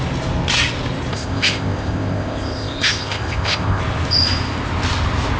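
Shop background: a steady low rumble with scattered short scuffs, and one short high beep about four and a half seconds in.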